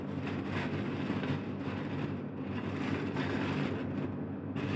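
Aluminium foil crinkling and rustling as it is peeled back off a pot of biryani, over a steady low hum.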